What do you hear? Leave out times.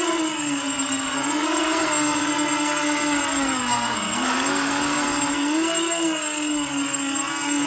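Electric motors and propellers of an FPV quadcopter, heard from on board, whining with a pitch that rises and falls with throttle.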